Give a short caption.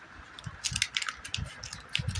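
Kinder Joy egg wrappers and a plastic toy packet crinkling and crackling in the hands, with many irregular sharp clicks and low handling bumps.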